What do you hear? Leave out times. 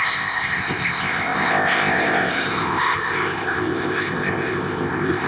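Aircraft engines close by.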